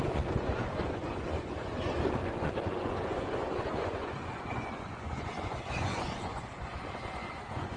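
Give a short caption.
Motorcycle engine heard from the rider's seat, with wind and road noise.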